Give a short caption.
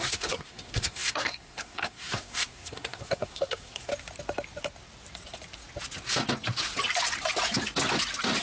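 Wire whisk beating cake batter in a glass bowl: quick, irregular clicks and scrapes of the metal wires against the glass, with wet batter sounds.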